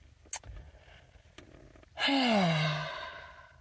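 A woman's long sigh, voiced and falling in pitch, trailing off into breath; it starts a little past two seconds in. A brief sharp click comes about half a second in.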